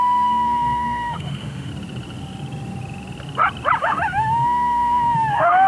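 Coyote howling and yipping: a long held howl that breaks off about a second in, then a few sharp yips, a new howl that rises and holds, and another burst of yips into a lower held howl near the end.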